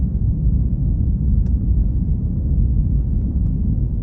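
Steady low rumble of a jet airliner's engines and airflow, heard inside the passenger cabin, with a couple of faint clicks.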